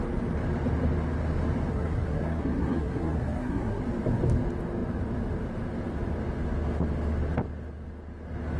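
Running noise of a moving vehicle heard from inside, a steady rumble with a low hum. Just before the last two seconds a click is followed by a brief drop in the noise, which then comes back.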